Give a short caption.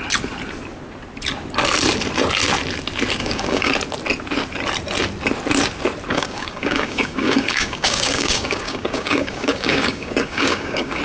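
Crispy fried chicken being bitten and chewed: irregular crunches of the fried coating with wet chewing in between.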